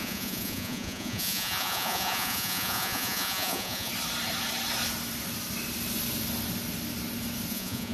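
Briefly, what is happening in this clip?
Hypertherm Powermax 105 air plasma torch on a CNC cutting table cutting steel plate: a loud hiss that swells in three short spells, each starting and stopping abruptly.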